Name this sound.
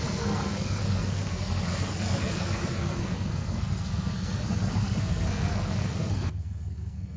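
engine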